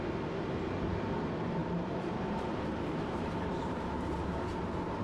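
Airport tram running, heard from inside the car: a steady rumble and hiss, joined about a second in by a steady high whine.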